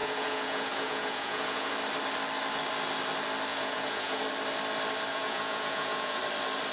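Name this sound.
jigsaw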